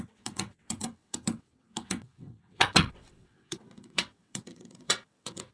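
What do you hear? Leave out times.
Small magnetic balls clicking and clacking as rows snap together and are pressed onto a magnet-ball block and separated with a plastic card. Irregular sharp clicks come in quick rattling runs with short pauses between.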